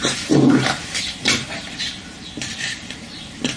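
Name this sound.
puppy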